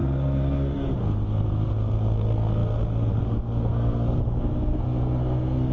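Motorcycle engine running under acceleration, recorded from the rider's own bike, with wind rush over the microphone. The engine note breaks about a second in, as at a gear change, then pulls steadily as speed builds.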